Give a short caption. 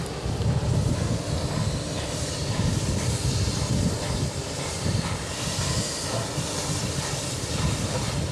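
JS class 2-8-2 steam locomotive slowly working a train of wagons: a steady hiss of steam.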